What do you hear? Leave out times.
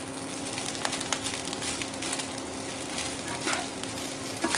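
Rice and vegetables sizzling in a hot nonstick wok while being tossed and mixed with a black ladle and spatula. Now and then the utensils give a short scrape or soft knock against the pan, over a steady low hum.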